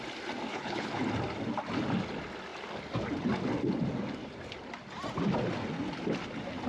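Wind buffeting the microphone over the wash of the sea around a boat on open water.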